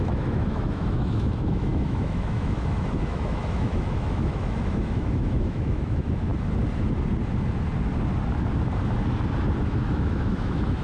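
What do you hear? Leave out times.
Steady, loud wind rush buffeting the microphone of a motorcycle riding along a road, with vehicle and road noise underneath.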